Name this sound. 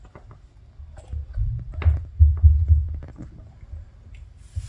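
handling noise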